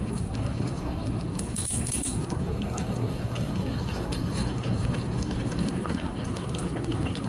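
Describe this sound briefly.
Spaghetti in thick tomato meat sauce simmering in a pot, bubbling and popping softly and steadily.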